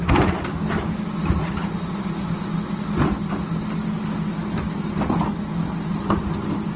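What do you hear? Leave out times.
Crane Carrier garbage truck with a Leach rear-loader body running with a steady diesel hum while the cart tippers lift and dump refuse carts. Sharp bangs of carts knocking against the tipper and hopper come in three clusters.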